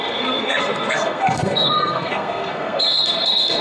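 Referee whistles blowing several times in a large echoing hall over a murmur of voices: one fades out about a second in, a short one comes about two seconds in, and a longer, louder one starts about three seconds in. A single low thump comes about one and a half seconds in.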